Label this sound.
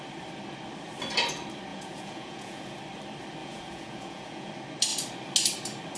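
dishes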